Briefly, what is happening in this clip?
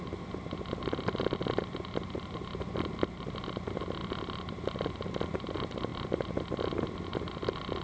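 Cessna 182RG's six-cylinder Lycoming engine and propeller droning steadily, heard inside the cockpit with airflow noise.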